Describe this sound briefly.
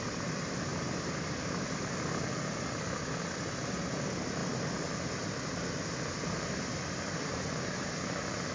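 Radial piston engines of a B-17 Flying Fortress and a B-24 Liberator running steadily on the ground after start-up: a loud, even, unbroken drone.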